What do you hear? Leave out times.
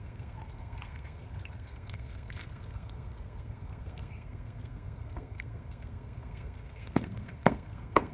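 Large kitchen knife chopping soaked red chillies on a wooden chopping block.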